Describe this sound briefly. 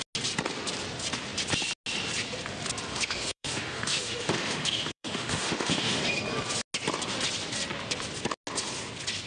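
A tennis rally on an indoor court: rackets striking the ball back and forth, with the players' footsteps and shoe squeaks.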